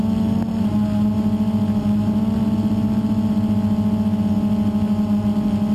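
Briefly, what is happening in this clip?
Multirotor drone's motors and propellers humming steadily, close to the microphone.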